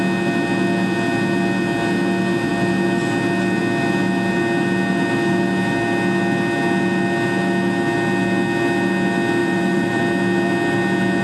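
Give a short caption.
Cabin noise inside a Fokker 70 in flight: the steady drone and whine of its rear-mounted Rolls-Royce Tay turbofans heard through the fuselage.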